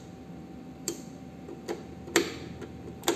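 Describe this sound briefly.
About half a dozen sharp, irregularly spaced clicks of the push buttons on a Yamaha MG16XU mixer's channel strips being pressed, over a faint steady tone.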